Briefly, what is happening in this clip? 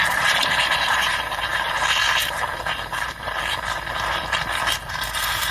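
Bialetti Brikka moka pot hissing and sputtering as coffee is forced up past its weighted pressure valve.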